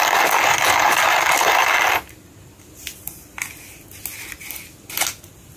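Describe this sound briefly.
A hand-cranked coffee grinder with scattered metallic clicks and rattles.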